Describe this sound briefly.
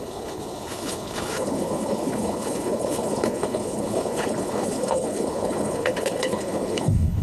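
Aluminium camping pot clinking.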